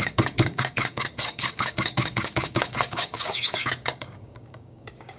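A utensil beating egg and cornmeal batter in a bowl, rapid clicking strokes of about six a second that stop about four seconds in.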